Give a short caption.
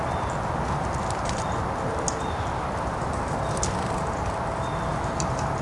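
Red-bellied woodpecker pecking at seed on snowy ground: scattered sharp taps.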